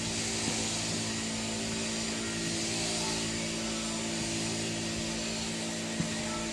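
Sheep-shearing machine running steadily, a hum with a broad hiss over it, with a faint click about half a second in and a sharper one near the end.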